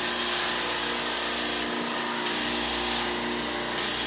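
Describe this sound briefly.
Carpet-cleaning extraction wand working across carpet: the extractor's vacuum runs steadily with a motor hum under the hiss of the spray jets.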